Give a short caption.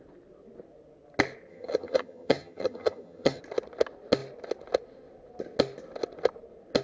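Airsoft guns firing.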